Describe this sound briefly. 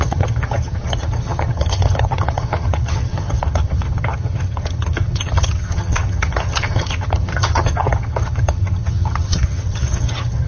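Close-miked biting and chewing of cream-topped choux puffs: many small clicks and crackles scattered through, over a steady low hum.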